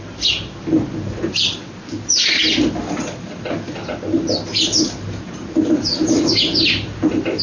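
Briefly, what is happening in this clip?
House sparrows chattering.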